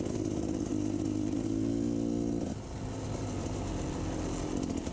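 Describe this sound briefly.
Beta Xtrainer 300 two-stroke dirt bike engine being ridden on a trail.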